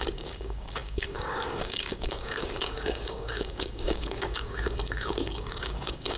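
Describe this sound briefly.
Close-miked crunching and chewing of a crispy, crumb-coated fried soya drumstick.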